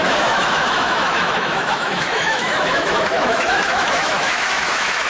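Large audience laughing and applauding together, a loud dense sound that starts suddenly and holds steady.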